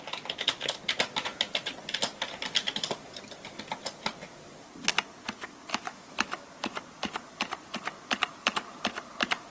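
Typing on a backlit computer keyboard: a quick, irregular run of key clicks with a short lull around the middle. The keyboard is being tested after its torn USB cable was repaired, and it works.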